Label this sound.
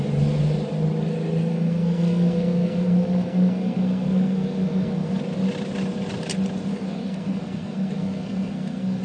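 race car engine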